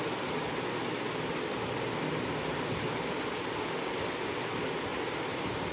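Minced mutton frying in oil in a metal kadhai, a steady, even sizzle.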